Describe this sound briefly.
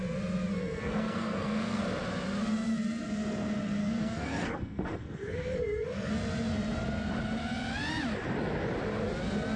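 Motors and propellers of a 5-inch freestyle FPV quadcopter whining in flight, the pitch rising and falling with the throttle.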